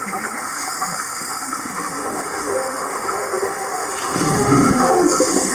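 Underwater sound of scuba regulators: a steady watery hiss, then a diver's exhaled bubbles rushing out loudly for about a second and a half near the end.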